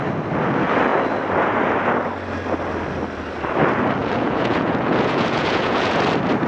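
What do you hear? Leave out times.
Wind buffeting a microphone on a moving motorcycle, swelling and easing in uneven gusts, over the running of a Yamaha XTZ 750 Super Ténéré's parallel-twin engine.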